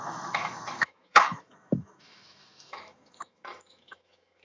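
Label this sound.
spoon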